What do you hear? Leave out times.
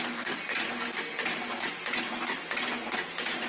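Automatic labeling machine running, labeling nested stacks of plastic pots.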